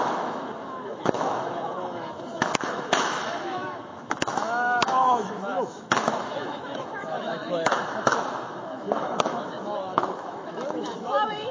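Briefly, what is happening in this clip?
Balloons from a balloon-sculpture dragon being popped by a crowd.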